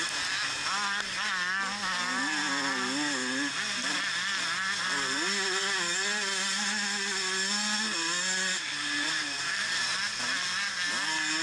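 Engine of a vintage pre-1990 motocross bike racing on the track, its pitch climbing and dropping again and again as the throttle is opened and closed.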